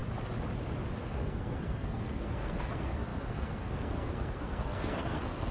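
Crescent 120-foot motor yacht passing at low speed: a steady low engine drone under the wash of water along its hull, with wind on the microphone.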